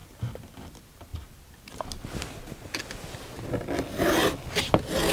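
Sharp knife blade drawn through thick tooling leather along a metal straight edge: a few faint ticks, then two scraping cutting strokes near the end, each about half a second long.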